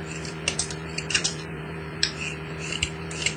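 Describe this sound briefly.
Beavercraft C14 whittling knife paring thin shavings from a stick of wood. It makes a series of short, faint slicing scrapes, about a dozen, unevenly spaced, as the sharp blade cuts a flat.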